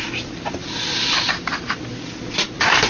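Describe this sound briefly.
Paper rustling and sliding as a gridded adhesive sheet is smoothed over a printed sticker sheet.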